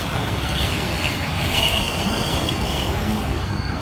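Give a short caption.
Electric radio-controlled buggies running on a dirt track: a motor whining and tyres scrabbling over loose soil.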